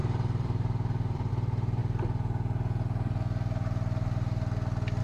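A small engine on the fishing boat running steadily with a fast, even pulse.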